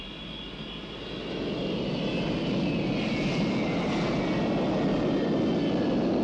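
Jet aircraft engine starting suddenly and building within a second or so to a loud, steady run, with a whine that slowly falls in pitch throughout; it cuts off sharply at the end.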